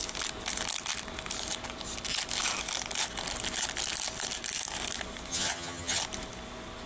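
Foil wrapper of a Panini Revolution trading card pack being torn open and crinkled by hand: a run of sharp crackles that stops about five and a half seconds in.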